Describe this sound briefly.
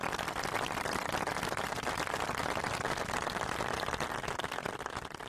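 Applause.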